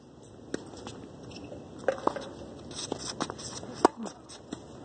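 Tennis rally on a hard court: a string of sharp pops from racket strings hitting the ball and the ball bouncing. The loudest pop comes about four seconds in, from the near player's racket. A few short squeaks from shoes on the court come in between.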